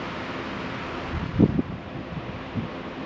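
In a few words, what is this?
background noise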